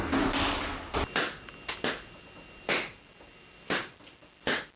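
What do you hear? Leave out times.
Rumbling, shuffling handling noise.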